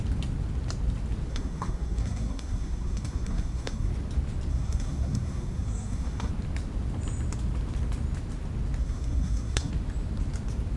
Kloster Insel, Rheinau, Schweiz - fogdrops Rheinau O+A
Bruce Odland and I (O+A)
researched the auditory qualities around Rheinau over more than a year. The resulting material served as the starting point and source material for our Rheinau Hearing View project and became part of the Rheinau Hearing View library.
Bezirk Andelfingen, Zürich, Schweiz/Suisse/Svizzera/Svizra, 20 October 2012, ~11:00